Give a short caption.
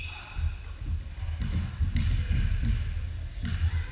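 Basketball bouncing on a hardwood gym floor amid players' running footsteps, with short high squeaks of sneakers on the boards.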